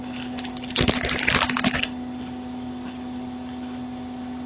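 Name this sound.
snack packet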